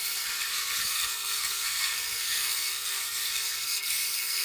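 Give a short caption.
Small benchtop wood lathe running with a steady motor whine while a flat turning tool cuts a spinning wooden handle blank, a scraping, hissing cut that swells and eases as the tool works.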